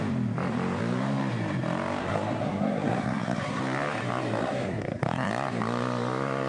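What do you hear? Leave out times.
Quad bike (ATV) engines revving up and down again and again, the pitch rising and falling with throttle.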